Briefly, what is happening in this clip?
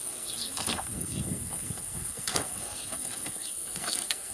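Firewood log rounds being handled and tossed off a wooden hand cart, a few dull knocks of wood on wood, over a steady high chirring of insects.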